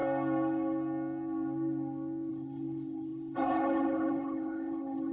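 A large church bell tolling slowly: two deep strokes about three and a half seconds apart, each ringing on with a long hum. It tolls as a knell for a death.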